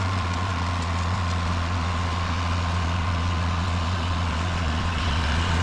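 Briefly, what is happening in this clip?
John Deere 4640 tractor's 7.6-litre turbocharged six-cylinder diesel engine running steadily while the tractor pulls and drives a working manure spreader, with a deep, even hum.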